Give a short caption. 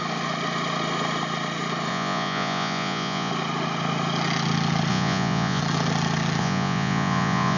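Vermeer SC30TX tracked stump grinder running steadily at working speed, its toothed cutter wheel grinding into a tree stump.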